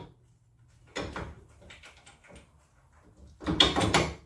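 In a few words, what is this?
wheel hub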